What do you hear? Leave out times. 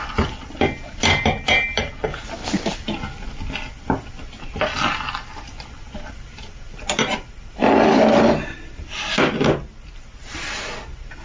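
Wooden spoon stirring thick cooked cranberries in a stainless steel saucepan, knocking and clinking against the pot's rim and sides in scattered strokes.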